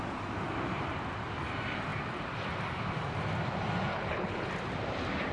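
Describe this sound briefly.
Jet engines of a Boeing 737 airliner on final approach, a steady noise that slowly grows louder as the plane comes nearer.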